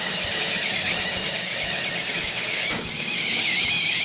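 Pneumatic drill with a 1 1/8-inch hole saw cutting through the top of a steel car frame rail, the saw squealing with a wavering pitch.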